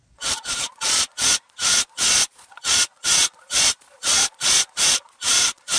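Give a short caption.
Electric domestic sewing machine stitching.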